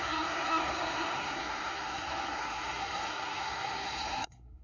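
Electric heat gun blowing steadily with a hum in its airflow, switched off abruptly about four and a half seconds in.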